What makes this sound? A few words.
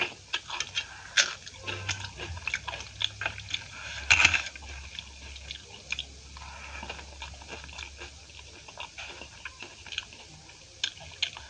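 chewing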